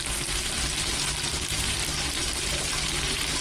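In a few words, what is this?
frying food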